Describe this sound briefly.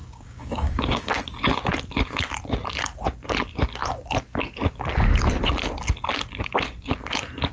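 Close-miked chewing of a chocolate choux pastry with chocolate cream filling: a dense run of small sticky mouth clicks and soft crackles.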